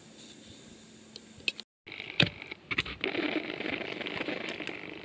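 Air hissing steadily out of a mountain bike tyre's valve as the floor pump head comes off, with a few sharp clicks from the pump head and valve just before the hiss starts.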